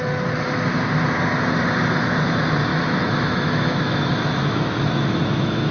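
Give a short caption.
Self-propelled forage harvester chopping maize, its engine and chopper running with a steady whine over a low drone, alongside the tractor pulling the silage trailer.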